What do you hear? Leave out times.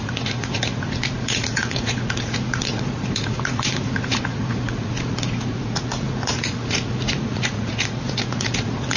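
M3x6 countersunk bolts being screwed into a 3D-printed plastic drive sprocket with a long hex driver: faint, irregular small clicks and ticks of the driver and plastic parts, over a steady low hum.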